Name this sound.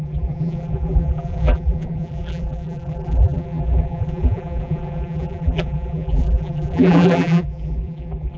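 car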